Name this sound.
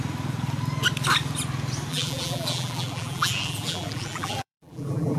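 animal calls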